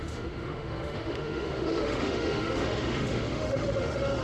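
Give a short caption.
Airbus A330 jet airliner on final approach with its landing gear down, its twin jet engines running in a steady rush with a held whine, growing louder as it comes nearer.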